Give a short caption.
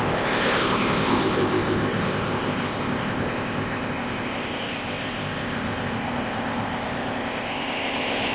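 Jet airliner engines at high power.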